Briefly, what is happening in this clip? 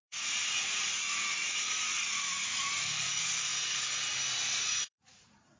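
Handheld electric power tool running steadily at high speed on a car's body panels, its whine wavering slightly.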